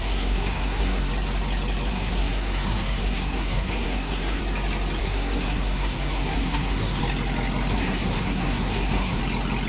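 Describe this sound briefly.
LS V8 engine of a pickup truck running steadily near idle at low speed.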